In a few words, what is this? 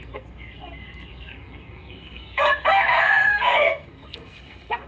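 chicken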